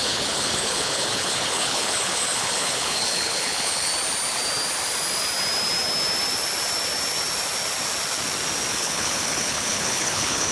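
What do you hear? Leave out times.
Lockheed L-1011 TriStar APU, a twin-shaft ST6L-73 gas turbine derived from the Pratt & Whitney PT6, running loud with a steady high turbine whine over rushing noise.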